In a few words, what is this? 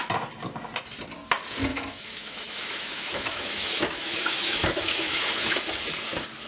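chopping and frying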